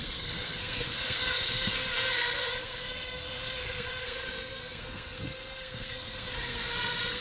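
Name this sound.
drone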